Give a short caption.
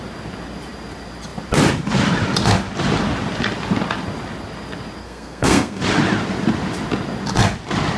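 Aerial fireworks shells bursting.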